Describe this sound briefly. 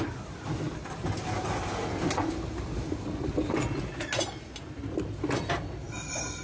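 Railroad passenger car rolling along the track, heard from on board: a steady low rumble of wheels on rail with irregular clicks and clanks.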